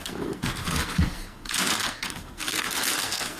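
Thin white wrapping inside a sneaker box being rustled and pulled aside by hand, in several irregular crinkling bursts.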